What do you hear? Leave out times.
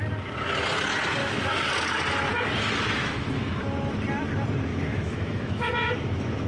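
Steady engine and road rumble heard inside a moving car's cabin.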